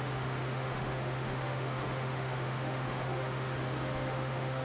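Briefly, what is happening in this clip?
International Harvester TD20E bulldozer's DVT800 V8 diesel running steadily.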